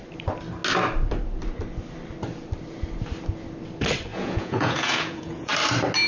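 A screwdriver working out small screws from a mechanical keyboard: irregular sharp metallic clicks, clinks and scrapes, with a short metallic ring near the end.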